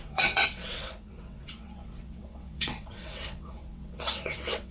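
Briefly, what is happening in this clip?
Metal spoon and fork clicking and scraping against a plate in irregular sharp clinks, with close-up chewing of food in between, over a faint steady low hum.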